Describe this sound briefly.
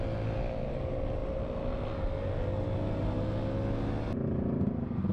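Motorcycle engine running at a steady cruising pace, with wind rushing over the on-bike camera's microphone.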